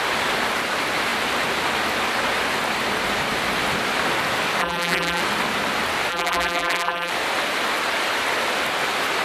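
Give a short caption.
Shallow stream water flowing fast over a stony bed, a steady rushing hiss with little low rumble.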